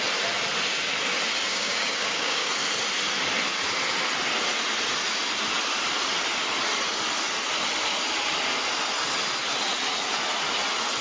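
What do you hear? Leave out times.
Steam locomotive 5917, a Baldwin-built New South Wales 59 class 2-8-2, blowing off a loud, steady hiss of steam from its cylinder drain cocks.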